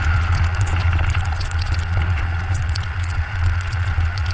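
Nissan Juke's turbocharged four-cylinder engine and tyres running at low speed over snow-covered ice: a loud, steady low rumble, with small clicks scattered throughout.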